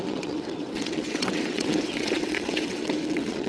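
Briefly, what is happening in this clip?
1991 Scott Montana bicycle being ridden over a rough road: a steady rolling rumble with many small rattles and clicks throughout.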